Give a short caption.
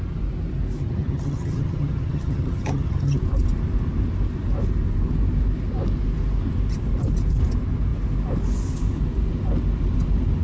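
Car driving, heard from inside the cabin: a steady low rumble of engine and tyres on the road, with a few faint ticks.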